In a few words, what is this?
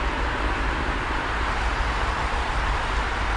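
car engine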